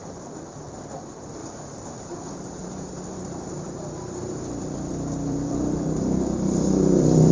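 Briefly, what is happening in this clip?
Steady hiss of rain falling on a wet street.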